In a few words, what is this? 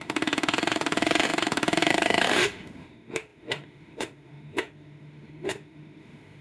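magnetic balls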